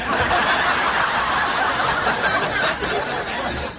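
Studio audience laughing, starting suddenly and dipping briefly near the end.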